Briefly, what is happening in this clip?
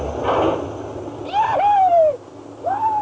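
A motorboat engine running steadily.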